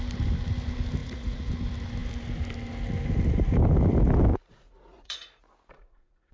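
Direct-drive electric skateboard rolling over pavement: a rough rumble from the wheels with faint steady motor tones. It grows louder and then cuts off abruptly about four seconds in. A few light clicks and knocks follow.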